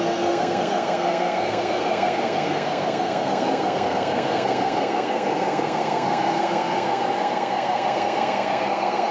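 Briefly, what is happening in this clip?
Radio-controlled model vehicles running amid exhibition-hall noise.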